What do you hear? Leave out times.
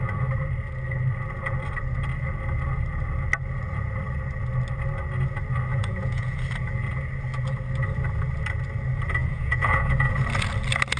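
An off-road 4x4's engine running low and steady as it crawls along a rutted dirt trail, heard from inside the doorless cab, with a thin steady whine over the rumble.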